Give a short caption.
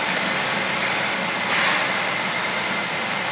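Steady hum of running factory machinery, with a few short clicks and knocks from hands working the sealing film and mould plate of an automatic cup filling and sealing machine.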